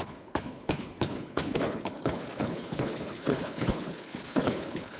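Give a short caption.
Aerial fireworks going off in a continuous barrage of rapid bangs and crackling bursts.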